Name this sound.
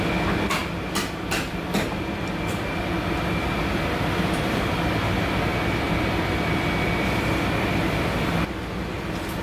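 machine noise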